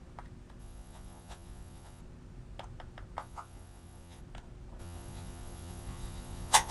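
Metal scissor tip crushing and scraping pressed blush powder in a plastic compact, giving light scattered clicks. Near the end, four sharp knocks in quick succession as the compact is tapped out over a glass bowl to empty the powder.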